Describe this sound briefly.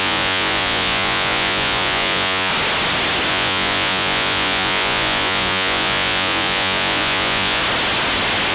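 Loud, steady rush of airflow noise on a camera mounted under the wing of a small propeller aircraft in flight, with a faint steady hum underneath.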